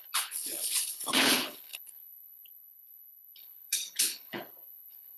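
Metal tongs working spaghetti in a frying pan: a clattering, scraping stretch of metal on the pan from about half a second to two seconds in, then a few sharp clinks around four seconds in.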